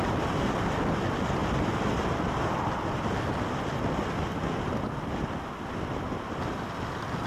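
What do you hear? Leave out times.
Wind rushing over the microphone of a motorcycle-mounted camera, mixed with engine and road noise while riding at road speed.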